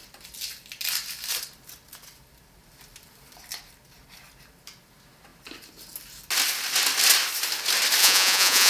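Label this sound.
baking paper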